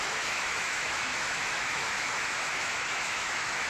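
Audience applauding steadily, a loud, dense, even clatter of many hands clapping.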